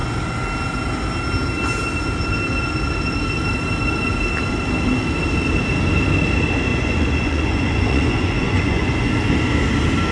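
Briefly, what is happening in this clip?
Thameslink Class 700 electric train pulling out of the platform.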